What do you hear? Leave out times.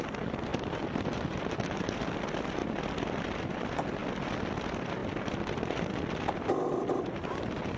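Steady wind buffeting the microphone, mixed with water rushing along the hull of a Maxi 72 racing yacht under sail.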